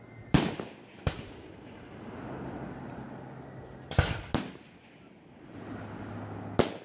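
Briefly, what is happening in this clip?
Aerial fireworks display.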